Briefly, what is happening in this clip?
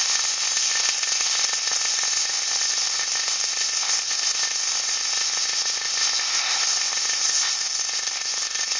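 Hand file rasping across the edge of a steel knife blank held in a bench vise, filing in the blade profile: a steady scraping of file on steel with a few short breaks between strokes.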